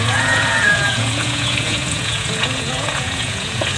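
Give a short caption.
Round scad (galunggong) sizzling steadily as they deep-fry in oil in a wok over a charcoal stove, with scattered crackles.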